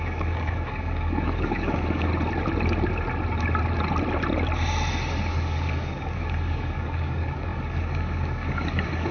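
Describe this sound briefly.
Underwater sound picked up through a camera's waterproof housing.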